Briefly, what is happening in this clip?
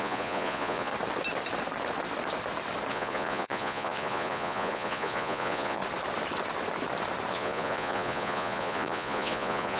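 Steady rain falling on surfaces, a dense even hiss.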